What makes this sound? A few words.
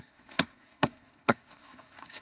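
machete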